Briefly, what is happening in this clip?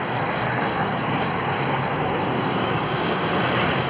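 Steady rain falling, an even hiss that holds at the same level throughout.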